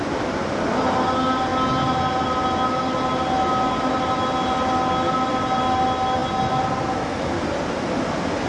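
Quran recitation: a voice holds one long, steady chanted note from about a second in until about seven seconds in, over a constant hiss of room and recording noise.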